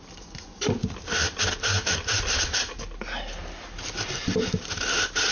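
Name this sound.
sanding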